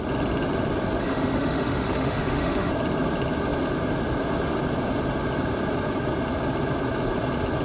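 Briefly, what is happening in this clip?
Steady engine and tyre noise of a car driving on a highway, heard from inside the car.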